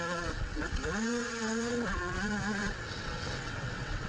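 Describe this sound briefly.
A 125 cc motocross bike's engine revving up and falling back again and again as it is ridden round a dirt track, with wind rushing on the microphone.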